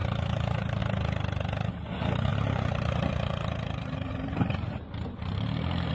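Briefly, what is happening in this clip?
Tractor engine running at a steady idle.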